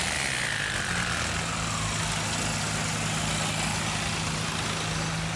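New Holland 3630 tractor's three-cylinder diesel engine running hard under load. Its pitch shifts in the first second or so, then holds steady.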